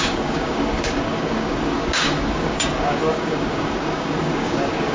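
Blacksmith's hammer striking red-hot iron on an anvil. Four sharp blows come about a second apart in the first three seconds, the last with a brief high ring from the anvil. Only a steady background hum follows.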